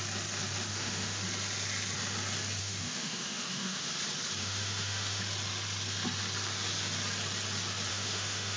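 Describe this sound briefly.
Water spraying from a hose nozzle onto the wire-mesh element of a diesel engine air cleaner, a steady hiss.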